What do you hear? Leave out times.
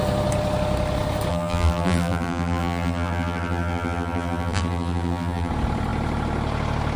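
Compact farm tractor's engine running steadily as it drags an old car out on a chain.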